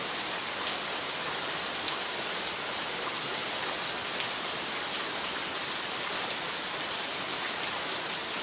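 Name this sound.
rain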